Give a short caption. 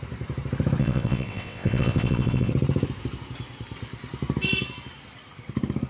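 Motorcycles and other road vehicles passing close by one after another, the motorcycle engines' rapid exhaust pulses swelling and fading as each goes past, four passes in all.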